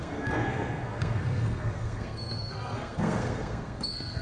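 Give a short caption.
Basketball game on a hardwood gym floor: the ball bouncing in repeated knocks, sneakers giving short high squeaks, and players' voices, all echoing in the large hall.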